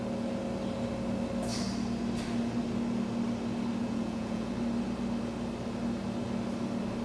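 Steady fan hum with a low, even drone; a higher tone in it drops out about one and a half seconds in, and a few faint, brief hisses sound over it.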